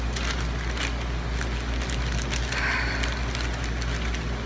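Hands sorting through craft supplies: light rustling and small clicks, with a brief crinkle about two and a half seconds in, over a steady low hum.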